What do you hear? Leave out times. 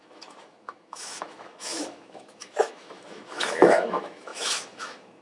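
Cardboard packaging being handled: a small box slid out of its printed cardboard sleeve and its lid flap pried open, heard as a series of short, soft scrapes and rustles.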